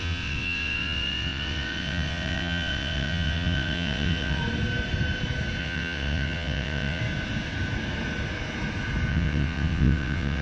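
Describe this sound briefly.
Škoda 109E0 electric locomotive pulling away.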